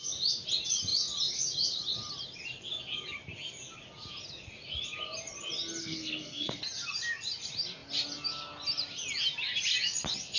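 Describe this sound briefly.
Several small birds chirping and singing in a dense, overlapping chorus of short high notes.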